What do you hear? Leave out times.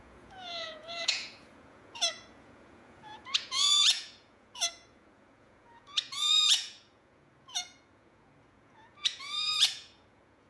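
Rose-ringed parakeet giving a run of loud, sharp calls at uneven intervals, several of them sliding up in pitch.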